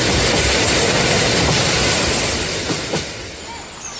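A moving passenger train, a steady rumble of wheels on the rails, fading out over the few seconds.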